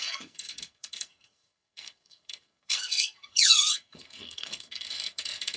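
A wooden cabinet door's hinge gives a loud, high squeak that falls in pitch partway through. A few clicks and knocks come before it, and a rasping scrape follows.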